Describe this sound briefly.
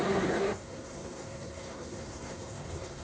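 Small electric pressure washer running, its motor and pump humming steadily under the hiss of the high-pressure water jet hitting wet pavement.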